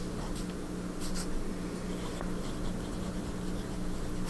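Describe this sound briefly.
A TWSBI Diamond 580 AL fountain pen with a medium nib writing on notebook paper, the nib scratching softly along the strokes, with a few short clicks, over a steady low hum.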